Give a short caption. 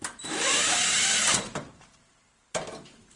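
Cordless drill driving screws into a steel breaker-panel cover.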